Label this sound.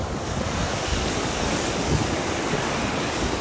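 ocean waves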